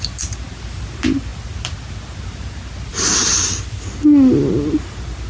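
Four light clicks, spaced roughly half a second to a second apart, then a breathy exhale close to the microphone and a short voiced hum with falling pitch near the end.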